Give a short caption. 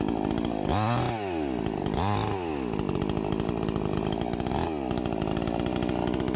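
Tokai two-stroke chainsaw running: held at high revs for a long stretch.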